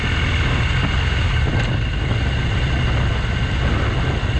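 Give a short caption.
BMW R1200GS Adventure's boxer-twin engine running steadily while the bike rides along, mixed with a heavy low rumble of wind and road noise on the camera microphone.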